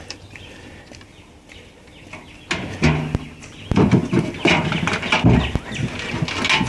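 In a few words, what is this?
dog splashing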